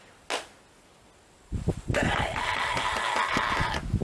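A man's guttural death metal growl, a harsh vocal made of rapid rough pulses, from a little before the halfway mark to the end. A single sharp click comes about half a second in.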